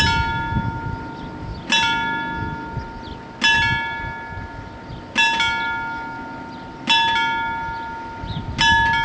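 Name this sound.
level crossing bell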